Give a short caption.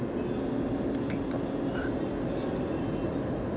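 Vehicle driving at highway speed, heard from inside the cab: a steady rumble of engine and tyre noise on the road.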